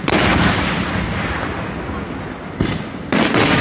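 Aerial fireworks shells bursting overhead. There is one big boom a moment in that dies away over about a second, then three more booms in quick succession near the end.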